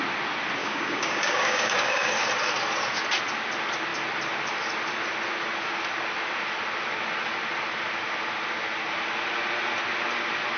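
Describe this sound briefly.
Steady background hum.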